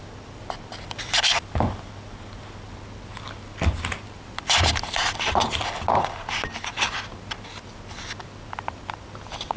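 Handling noise as a hand-held camera is moved around a chess board: scattered scrapes and rustles with a few light knocks, loudest in the middle and again near the end.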